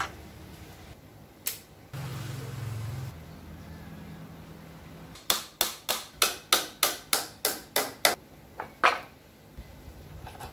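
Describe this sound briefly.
Hammer blows.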